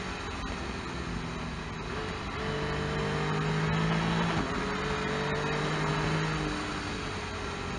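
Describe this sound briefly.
Can-Am Spyder F3-S's Rotax 1330 ACE three-cylinder engine at speed, revving up through the gears and dropping back again and again, its pitch climbing and falling with each shift and throttle change. Rushing wind and road noise runs underneath.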